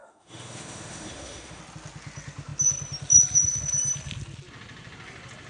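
A small engine running steadily with a rapid, even low pulse, starting abruptly. A high, thin whistling tone sounds briefly near the middle.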